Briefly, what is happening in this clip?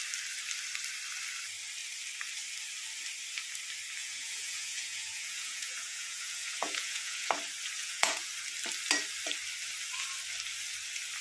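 Sliced onions and curry leaves sizzling in hot oil in a metal kadai, with a few sharp clicks.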